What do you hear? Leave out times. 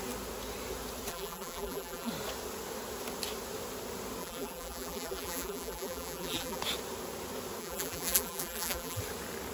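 Honeybees from an opened hive buzzing steadily in a dense swarm-like hum. A few short, sharp knocks stand out over it now and then.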